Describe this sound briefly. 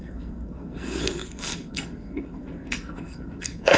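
Close-miked eating of green-lipped mussels: small clicks and rustles of the shells being handled.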